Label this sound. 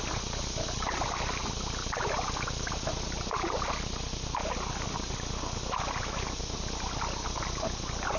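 kayak paddle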